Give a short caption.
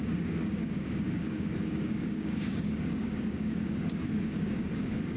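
Cabin noise of a Boeing 787-8 airliner taxiing.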